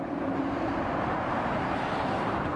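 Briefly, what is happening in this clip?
Motorway traffic passing: a steady noise of tyres and diesel lorry engines on the road surface.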